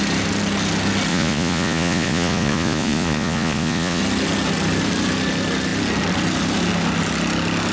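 Several small garden tractor and riding lawnmower engines running together as the machines drive around, a steady, dense engine sound with no sharp crashes.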